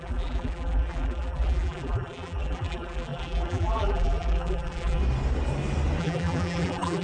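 Tennis serve: a single sharp pop of the racket striking the ball about six and a half seconds in, after the toss. Under it runs a steady low rumble of traffic noise.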